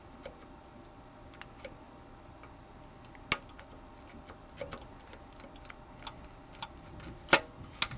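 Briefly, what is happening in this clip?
Irregular sharp clicks and knocks of a circuit board being worked loose in an LCD monitor's sheet-metal frame, where it is stuck. A few loud knocks stand out among many softer ticks.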